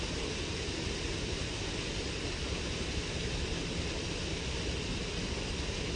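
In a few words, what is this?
waterfall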